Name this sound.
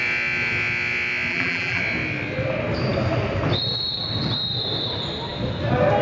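buzzer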